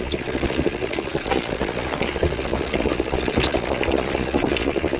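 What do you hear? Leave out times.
Riding noise from a bicycle.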